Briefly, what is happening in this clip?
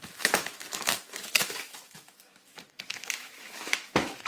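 Plastic packaging wrap being pulled off and crinkled by hand: irregular crackling and rustling.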